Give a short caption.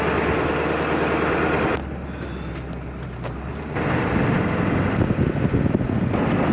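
Ford F-350 Powerstroke diesel pickup driving on a snowy, icy road, engine running under tyre and road noise, with wind buffeting the microphone held out of the window.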